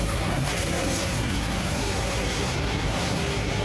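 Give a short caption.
Steady mechanical rumble with a hiss over it, even throughout with no distinct knocks or tool strikes.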